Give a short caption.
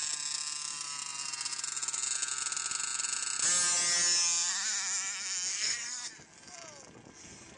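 Small two-stroke petrol engine of a quarter-scale RC drag car: a few short bursts as it catches.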